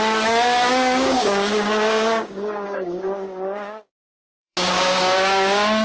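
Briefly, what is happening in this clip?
Rally car engines at full throttle: a Citroën C2 rally car accelerates hard out of a hairpin.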